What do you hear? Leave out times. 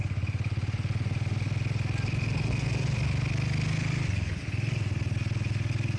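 Small motorcycle engine of a sidecar tricycle running under way, heard from inside the sidecar as a loud, steady low drone.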